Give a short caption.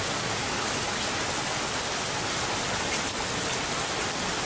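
Thunderstorm rain falling steadily, an even hiss with no break.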